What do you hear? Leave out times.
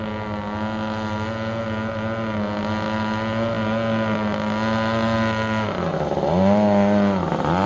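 Homemade RC boat's 21.2 cc Echo string-trimmer two-stroke engine with a straight pipe, running at speed.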